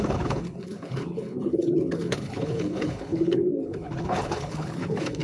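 Domestic pigeons cooing, a low warbling that comes and goes, with rustling and scraping as a hand pushes nesting material around inside a wooden nest box.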